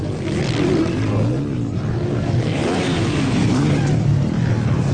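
Several 450cc four-stroke motocross bikes racing, their engines revving up and dropping back over and over as the riders work the throttle and shift gears, with the sounds overlapping.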